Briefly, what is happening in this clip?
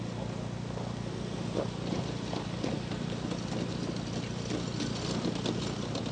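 An engine idling steadily.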